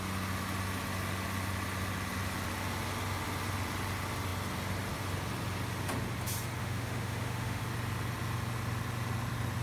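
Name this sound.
diesel engine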